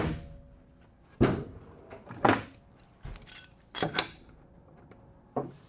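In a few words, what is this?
mallet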